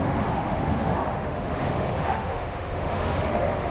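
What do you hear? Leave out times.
Jet noise from BAE Hawk jets in an aerobatic display, a loud, steady roar.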